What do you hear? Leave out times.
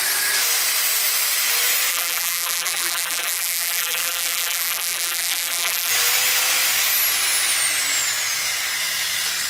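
Angle grinder with an abrasive cut-off disc, mounted in a chop-saw stand, cutting through steel: a steady high whine over a grinding hiss.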